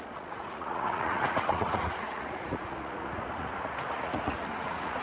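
Road traffic going by on the multi-lane road alongside, a steady rushing that swells between about one and two and a half seconds in.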